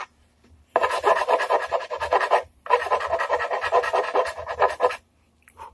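Hand file rasping across the painted edge of an electric guitar body, rounding off a corner. There are two long runs of quick strokes, one starting about a second in and the next after a brief pause.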